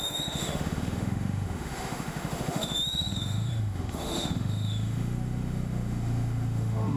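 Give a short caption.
Sport motorcycle engine at low speed, rising and falling in pitch as the throttle is opened and closed over a rutted, muddy track.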